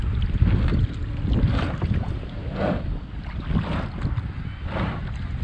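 Wind rumbling on the microphone, over irregular splashes and knocks of water against a kayak being pushed off into the water.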